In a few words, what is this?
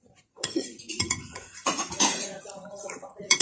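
rooster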